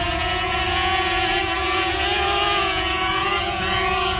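Contixo F-30 quadcopter's propellers whining steadily, the pitch wavering a little as it hovers low and comes down to land.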